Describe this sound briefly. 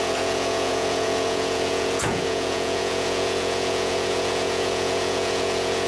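The 2000 Mercury Villager's 3.3 L V6 engine running steadily at idle on its newly replaced distributor.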